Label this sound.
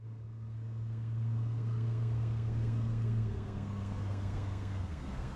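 engine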